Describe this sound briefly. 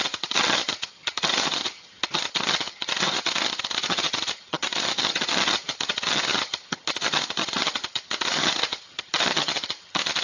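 Pyro Jinja Jinja Strike 100-shot fireworks cake firing in rapid succession, a dense stream of shots and crackling breaks with a few brief gaps.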